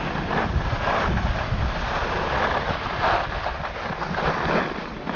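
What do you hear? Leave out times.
Skis scraping over a hard, icy ski run, mixed with wind rushing across the microphone during the descent.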